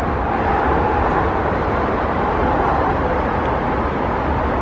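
Steady rumble of distant vehicle noise, even throughout, with no single passing event.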